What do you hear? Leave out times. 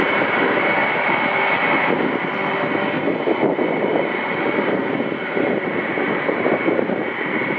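Boeing E-3A AWACS's four TF33 turbofan jet engines running at taxi power, heard from across the airfield: a steady whine with a high tone over a continuous rushing hiss.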